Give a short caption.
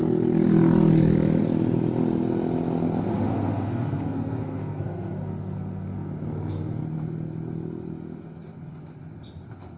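Medium diesel trucks hauling oil palm fruit bunches driving past close by, one after the other.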